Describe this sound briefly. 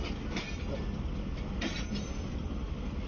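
Pakistan Railways train rolling along with a steady low rumble, with a few sharp clacks of wheels over rail joints.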